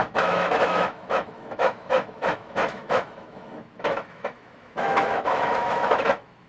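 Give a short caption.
Epson EcoTank ET-M2140 monochrome inkjet printer running a two-sided (duplex) print job.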